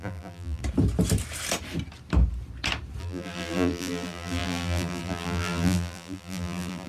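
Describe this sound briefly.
Tool handling on a wooden workbench: small clicks and rustles.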